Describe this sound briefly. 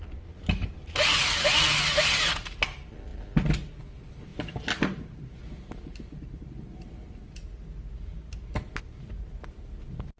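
Chainsaw parts and hand tools clicking and knocking on the bench as the saw's body is reassembled.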